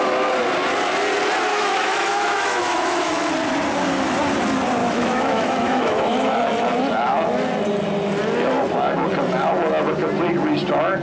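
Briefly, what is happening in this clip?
A pack of dwarf race cars with motorcycle engines running together on a dirt oval, several engines revving up and down in pitch at once as they go through the turns and down the straights.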